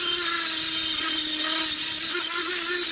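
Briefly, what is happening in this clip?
Dremel rotary tool running at high speed, its steady whine wavering in pitch as a burr grinds the intake port of an aluminum cylinder head.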